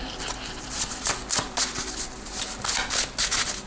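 A deck of tarot cards being shuffled by hand: a quick, irregular run of soft card clicks and riffles.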